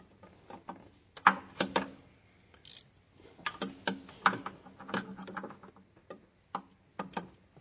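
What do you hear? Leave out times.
Irregular clicks and short metal knocks of a 19 mm flex-head ratcheting gear wrench being worked down past the engine's obstructions onto the cylinder head temperature sensor.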